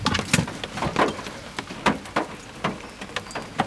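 A string of light, irregular knocks and clicks, several a second, as a person climbs out of a car's seat and moves around it.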